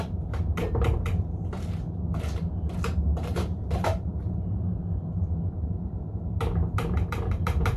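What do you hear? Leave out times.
A wire whisk beating a thick, creamy cookie mixture in a plastic tub, with irregular clicking and scraping strokes against the tub's sides.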